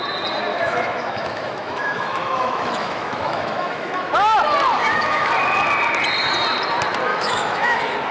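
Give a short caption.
A basketball bouncing on a court floor over steady chatter of many voices in a large hall.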